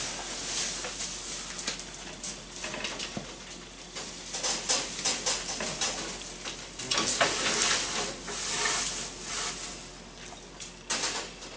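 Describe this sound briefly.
Dry hay rustling as it is handled and pushed into a wire rabbit cage, in repeated bursts, with clicks and rattles from the cage wire.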